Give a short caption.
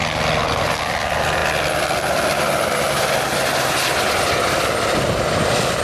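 Helibras AS350B3 Ecureuil helicopter flying past close: rapid rotor chop with a high turbine whine that slides slightly down in pitch as it goes by.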